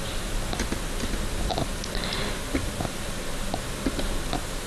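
Room tone: a steady low rumble with a scattering of short, sharp clicks.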